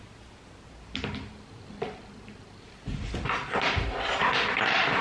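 Light wooden knocks of Jenga blocks being set on the tower, once at the start and again about one and two seconds in, then from about three seconds a louder run of bumping and rustling as hands press and shift on the table, loudest near the end.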